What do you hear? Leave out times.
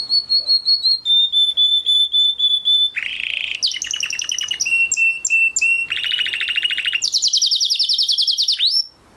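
Domestic canary singing.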